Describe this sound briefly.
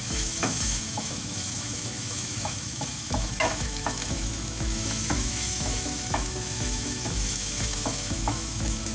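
Chopped onions sizzling in oil in a frying pan as a wooden spoon stirs them, scraping and knocking against the pan.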